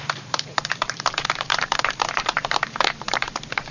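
Paper sheets being handled and rustled close to a podium microphone, a quick irregular run of crinkling clicks.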